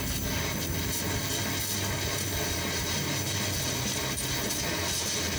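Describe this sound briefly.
Gas welding torch flame hissing steadily against a broken exhaust pipe as it is welded, with scattered crackles from the sparks.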